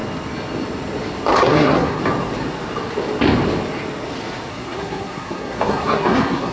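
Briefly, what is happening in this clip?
Bowling alley hall sounds: about four loud, echoing thuds and crashes, with quieter knocking between them, typical of balls and pins striking on the lanes.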